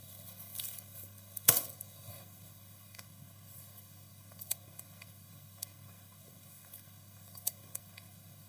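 A man biting into and chewing a mouthful of flaky-pastry vegan steak bake, with faint scattered clicks, one sharp click or knock just under one and a half seconds in, and a steady low hum underneath.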